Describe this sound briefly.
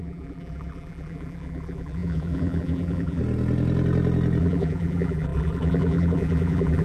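Nissan 240SX's SR engine running through a straight-piped ISR dual-tip blast pipe. It idles.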